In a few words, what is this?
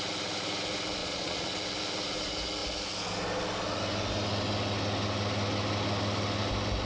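brushless motor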